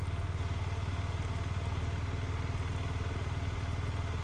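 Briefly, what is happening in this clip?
KTM 390 Adventure's single-cylinder engine running steadily at low road speed, a constant low rumble.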